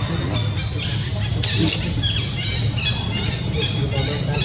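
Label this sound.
animal calls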